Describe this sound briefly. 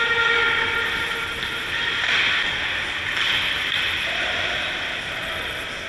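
Hockey skates scraping and carving on rink ice.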